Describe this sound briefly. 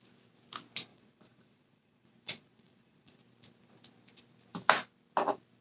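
A stir stick scraping resin out of a disposable cup.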